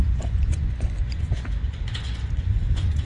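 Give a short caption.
Handling noise on a handheld camera's microphone, a low rumble throughout, with scattered small clicks and light jingling.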